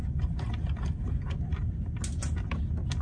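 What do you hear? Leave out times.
Scattered faint clicks and taps of hands and a screwdriver at work inside an EGO LM2100SP mower's plastic housing, backing out the two screws that hold the drive circuit board, over a steady low background hum.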